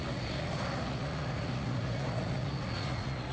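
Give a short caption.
Diesel freight locomotives passing close by.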